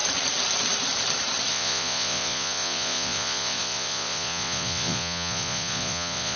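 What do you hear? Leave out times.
Ginger-garlic paste frying with browned onions in hot oil in a kadai: a loud, steady sizzle that fades slowly as it is stirred with a metal spatula.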